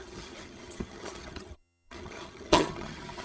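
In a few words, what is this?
clicks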